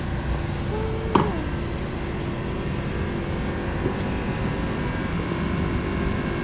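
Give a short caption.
Suitcase wheels rumbling over a hard floor with a few clicks of the luggage handles.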